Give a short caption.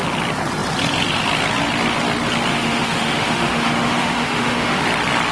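Cavalon gyroplane's engine and pusher propeller running steadily on the ground, with the rotor spinning, ahead of its take-off run.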